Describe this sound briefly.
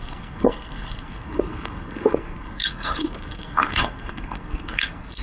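Close-miked eating of roasted pigeon.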